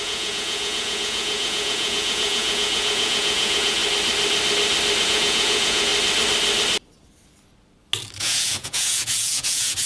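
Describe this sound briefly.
Belt grinder running with a steel blade held against the belt, a steady grinding hiss.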